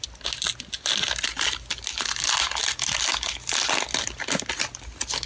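Foil wrapper of a 2013 Prizm football card pack being torn open and crinkled in the hands: irregular crackling, heaviest in the middle and thinning out near the end.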